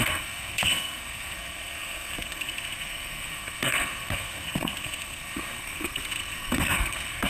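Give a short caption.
Swords striking each other and wooden shields in a sword-and-shield bout.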